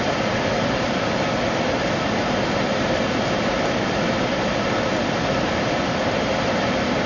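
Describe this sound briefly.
Steady rumble and hiss of a stationary vehicle's engine running, with faint steady hum tones.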